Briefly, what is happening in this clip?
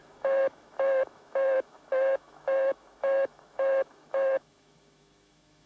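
American telephone tone signalling that the lines or equipment are engaged (network congestion).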